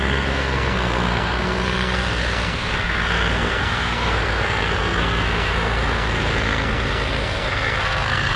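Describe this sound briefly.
Diesel tractor engines of a Sonalika DI-35, a Farmtrac 60 EPI and a John Deere 5036 D running hard under load, pulling against each other on a chain in a tug of war. Their steady low drone runs on throughout.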